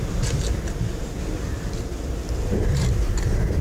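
Cardboard matchboxes being set down and pushed together on a table by hand: a few faint light taps, one about half a second in and a couple around three seconds in, over a low rumble.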